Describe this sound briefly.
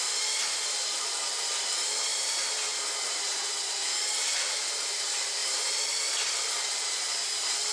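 Small DC toy-car motor and gearbox spinning a toy-helicopter propeller on a homemade fan-driven RC car, giving a steady high whine.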